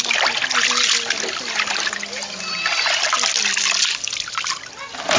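Small shrimp being rinsed by hand in a metal basin of water: repeated swishing, splashing and trickling as the hands stir and lift them, with one louder splash near the end.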